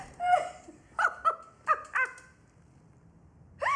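A woman laughing in short, high peals: a run of about six bursts in the first two and a half seconds, a lull, then another burst near the end.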